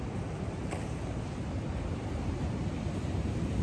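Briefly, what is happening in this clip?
Steady rumble of ocean surf and wind on the microphone.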